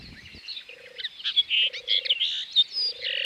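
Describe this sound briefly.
Animal calls.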